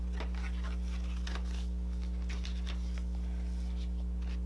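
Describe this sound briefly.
Light rustling and a few soft taps of a cardboard French curve ruler and paper sheets being handled on a cutting mat, over a steady low hum.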